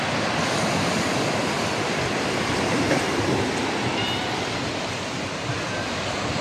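Steady wash of small waves breaking on a sandy beach, mixed with wind.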